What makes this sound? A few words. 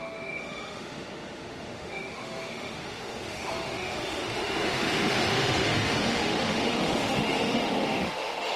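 freight train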